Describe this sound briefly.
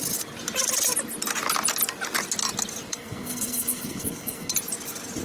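Metal scraper and wire brush scraping and clinking against the grime-crusted stainless steel flavor bars of a Weber Genesis II gas grill.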